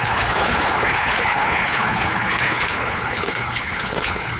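Scattered light metal clicks of a spanner on the valve-adjuster locknut of a small Chinese four-stroke pit bike engine, as the adjuster is tightened after setting the valve clearance, over a steady hiss.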